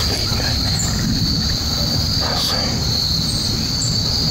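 Crickets trilling steadily in one unbroken high-pitched tone, over a low background rumble.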